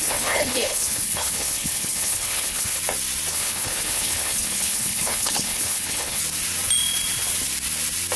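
Diced ripe banana pieces frying in ghee in a non-stick pan over a high flame, sizzling steadily while a wooden spatula stirs and scrapes them, with a few sharp knocks of the spatula against the pan.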